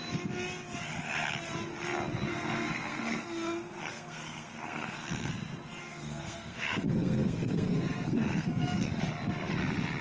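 Mikado Logo 600 electric radio-controlled helicopter flying aerobatics at a distance: the whine of its motor and rotor blades, sliding up and down in pitch as it manoeuvres, with a louder rushing stretch about six and a half seconds in.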